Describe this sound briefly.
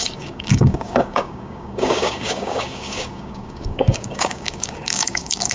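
Trading card box and foil pack being handled.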